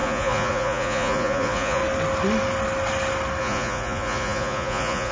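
Steam cleaner jetting steam from its hand nozzle onto fabric seat upholstery: a steady rushing hiss with a constant mid-pitched whine from the machine.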